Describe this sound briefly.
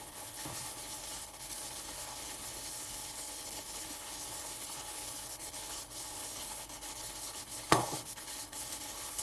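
Chicken pieces sizzling in a frying pan over a gas burner, a steady hiss, with a few sharp clicks.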